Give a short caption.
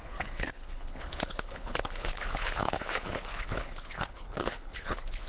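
Clear ice being bitten and chewed close to a lapel microphone: a dense, continuous run of sharp cracks and crunches.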